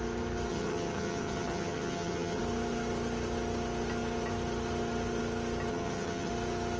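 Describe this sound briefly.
A motor running steadily: a constant mechanical drone made of several fixed hum tones, with a few faint clicks over it.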